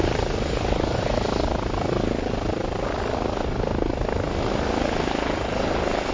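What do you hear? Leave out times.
Airbus H135 Juno twin-turbine helicopter running close by, a steady rotor and turbine noise.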